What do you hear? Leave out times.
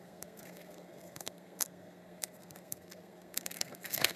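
Thin clear plastic candy-mold trays handled and pressed together, giving scattered small clicks and plastic crackles.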